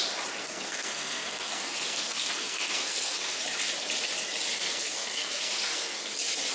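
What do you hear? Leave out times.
Handheld shower sprayer running steadily, its water spraying onto a person's hair and splashing into a salon shampoo basin.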